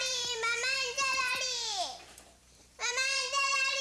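A young child calling out for his mother in long, drawn-out cries. One call falls in pitch as it trails off about two seconds in, and a second call starts about a second later.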